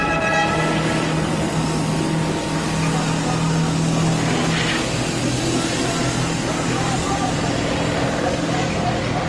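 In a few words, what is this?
truck horn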